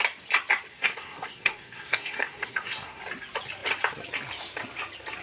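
Water from a garden hose pouring and splashing onto a sow's back, with many short, sharp animal calls scattered through it, several a second.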